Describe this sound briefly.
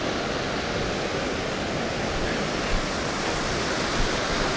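Steady rushing of San Antonio Falls' water, with wind on the microphone adding several short low thumps.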